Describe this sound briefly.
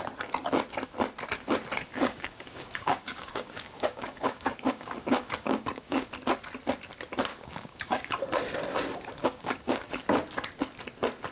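Close-miked chewing of mouthfuls of cream kimchi fried rice and kimchi.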